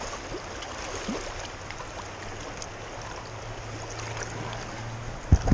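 River current running over rocks: a steady rush of flowing water. Near the end, a few loud low thumps break in.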